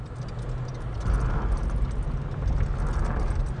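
Interior noise of a 1975 AMC Hornet with its 304 V8 under way: a steady low engine and road drone, with faint light rattling from the cabin.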